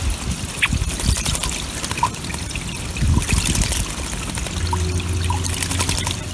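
Water trickling and pouring steadily into a shallow rock pond, with faint drips and light splashes. It cuts off near the end.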